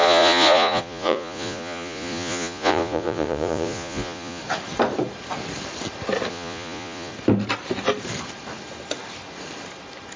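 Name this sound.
cordless drill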